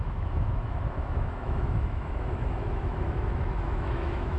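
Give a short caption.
Wind rushing over a moving camera's microphone at speed, a steady low rumble mixed with road noise.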